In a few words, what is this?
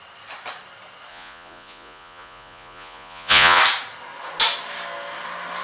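packing tape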